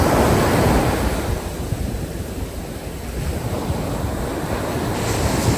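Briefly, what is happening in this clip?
Ocean surf breaking on a sandy beach.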